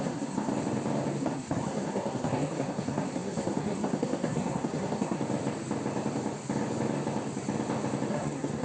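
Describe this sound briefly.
Suzuki LTR450 single-cylinder four-stroke engine running on an engine dyno, loud and at a steady speed.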